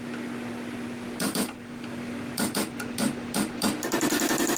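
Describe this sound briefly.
Quick clusters of small, sharp clicks, three to five at a time with short pauses between.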